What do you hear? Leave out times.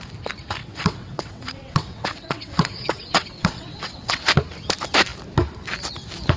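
A football kicked up repeatedly off the outside of the left foot.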